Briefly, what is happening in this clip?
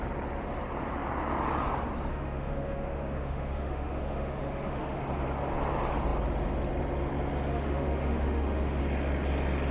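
City street traffic with a heavy vehicle's engine running close by, a steady low drone.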